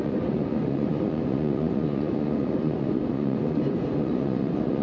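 Steady cabin noise of a jet airliner in flight, heard from a window seat: an even, low rumble of engines and airflow with a faint steady hum.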